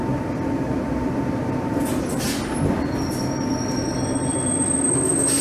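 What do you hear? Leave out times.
Stockholm metro train running slowly along a platform and braking to a stop, with a steady rumble.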